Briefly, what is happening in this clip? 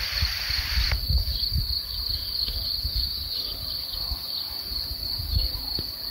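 Rural outdoor ambience: a steady high-pitched insect trill throughout.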